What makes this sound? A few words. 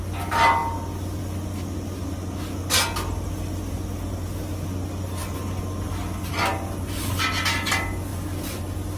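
griddle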